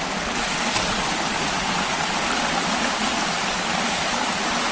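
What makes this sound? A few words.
creek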